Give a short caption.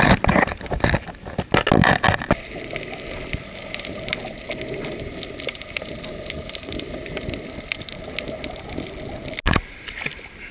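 Water noise picked up by a camera held underwater.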